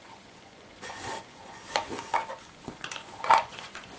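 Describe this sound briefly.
Handling noises of a small homemade chronograph box and its cable.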